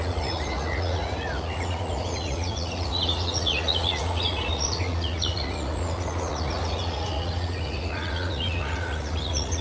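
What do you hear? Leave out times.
Countryside ambience.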